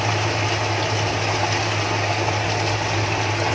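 Steady, even sizzle of diced potatoes and onions frying in oil, muffled under a fresh heap of chopped spinach, over a constant low hum.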